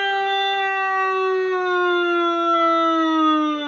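A house cat's long, drawn-out yowl, one unbroken call whose pitch slowly falls.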